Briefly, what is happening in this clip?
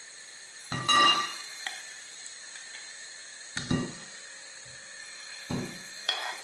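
A glass bowl of melted chocolate knocking against the rim of a ceramic mixing bowl while it is tipped and emptied.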